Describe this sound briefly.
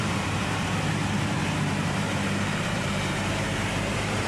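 Diesel engine of a heavily loaded Hino tandem-axle cargo truck pulling steadily up a hill as it drives past.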